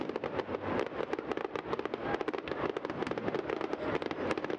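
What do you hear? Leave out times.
Fireworks display crackling and popping densely and without letup, from crackling stars and bursts in the air and fountain-like bursts low down.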